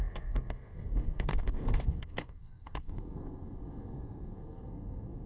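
A quick run of sharp clicks and knocks for about three seconds. The sound then switches abruptly to the steady road and engine noise heard inside a moving car, with a few faint ticks.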